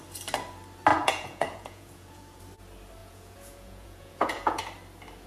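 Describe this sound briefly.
Hard kitchen items clinking and knocking as they are handled and set down, in several short clusters of sharp clatter, over a low steady hum.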